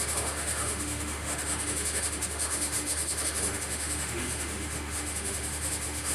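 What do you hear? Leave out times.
Graphite pencil shading on paper: faint, quick back-and-forth scratching strokes, over a steady low electrical hum.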